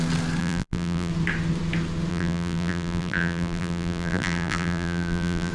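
Kitchen clatter: a few light knocks and clinks of pots and utensils over a steady low hum, with a thin steady high tone through the last second and a half. The sound drops out for a moment about a second in.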